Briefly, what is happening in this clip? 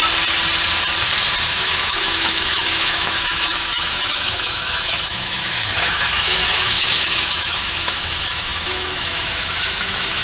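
Filet mignon steaks sizzling steadily as they sear in a very hot cast-iron skillet over a high-flame burner.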